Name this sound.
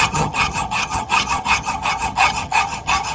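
hacksaw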